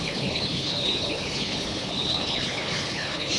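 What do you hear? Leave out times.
Forest ambience: many birds chirping and calling at once, over steady low background noise.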